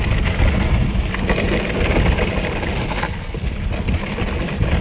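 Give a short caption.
Mountain bike (2014 Giant Trance 3) riding a dirt trail: steady tyre rumble and rattling, with scattered clicks and knocks, and wind buffeting the GoPro's microphone.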